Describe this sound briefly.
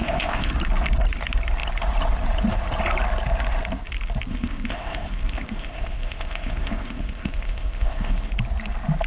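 Underwater ambience picked up by a submerged camera: a steady low rumble of moving water under a constant hum, with scattered sharp clicks and crackles throughout.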